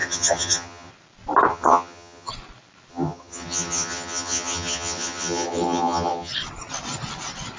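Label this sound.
drawing on paper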